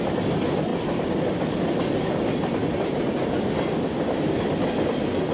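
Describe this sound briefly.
A freight train's cars, mostly covered hoppers, rolling past close by at steady speed: a loud, even rumble and clatter of steel wheels on rail that does not let up.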